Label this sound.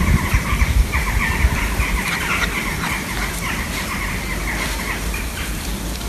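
animal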